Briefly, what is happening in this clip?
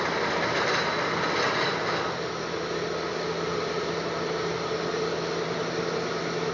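Milling machine running with a steady hum.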